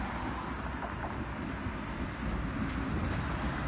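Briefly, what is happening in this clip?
City street traffic on a bridge: a city bus and cars going by.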